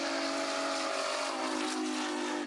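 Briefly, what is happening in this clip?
Union Pacific steam locomotive whistle blowing.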